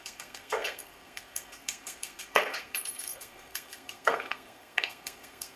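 A plastic hammer tapping lightly and quickly, several taps a second, on an e-rickshaw motor's rotor to knock loose its magnet segments. There are a few louder clacks as the loosened magnet pieces drop onto a wooden bench.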